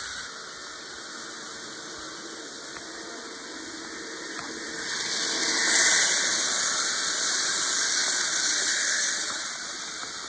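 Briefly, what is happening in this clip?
N scale model train running on its track.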